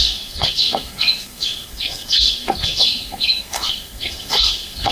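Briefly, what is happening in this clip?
Small birds chirping, a run of short high chirps repeating all through.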